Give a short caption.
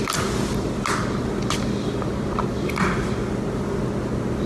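Thick clear slime being poked and pressed with the fingers, giving a scattering of short sharp clicks and pops at irregular intervals.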